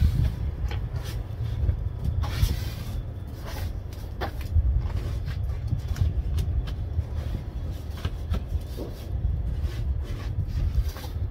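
Snow brush sweeping and scraping wet snow off a pickup truck's window and door, in irregular short strokes, over a low rumble.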